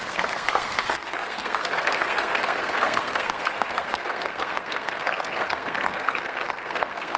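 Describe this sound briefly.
Audience applauding. The applause breaks out all at once and carries on steadily as the dense clapping of many hands.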